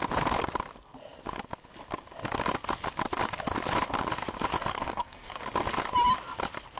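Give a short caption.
Mountain bike running fast down a rough dirt forest trail, heard from a camera carried on the ride: a dense, continuous run of crackling clicks, rattles and knocks from the bumpy ground.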